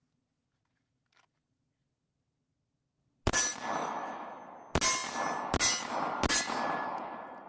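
Handgun fired five times, the first shot about three and a half seconds in and the rest roughly a second apart, with steel plate targets ringing after the shots.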